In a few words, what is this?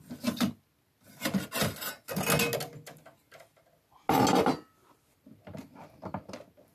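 hi-fi parts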